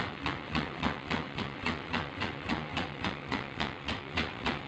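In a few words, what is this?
power hammer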